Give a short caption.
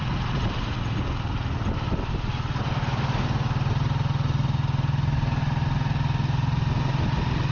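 Vehicle engine running steadily at a constant low hum while driving.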